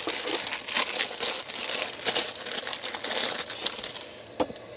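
Plastic bread-bun bag crinkling and rustling as it is opened and the buns are taken out, dying down for the last second or so, with a single sharp click about four seconds in.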